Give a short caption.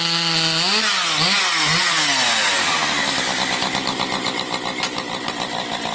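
Dolmar PS-5105 two-stroke chainsaw cutting through an oak log at high revs.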